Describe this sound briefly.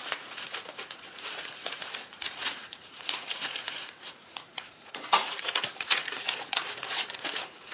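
Paper and cardboard crinkling and rustling as a box of Flexco metal belt lacing is opened and a strip of lacing is drawn out of its paper wrapping, with scattered sharp clicks.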